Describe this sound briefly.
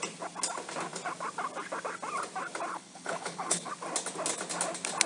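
Guinea pigs making small, quiet chattering squeaks, along with irregular patter and clicks of little feet moving about.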